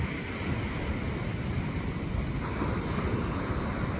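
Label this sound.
surf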